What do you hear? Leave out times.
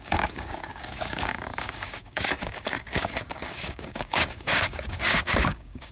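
Cardboard packaging being torn open by hand: a long run of irregular ripping sounds of tearing card, some short and sharp, others drawn out.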